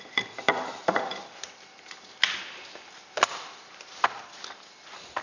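Irregular sharp knocks, roughly one or two a second, from a wooden rolling pin and hands tamping hot caramelized peanut, almond and raisin brittle flat between silicone baking mats.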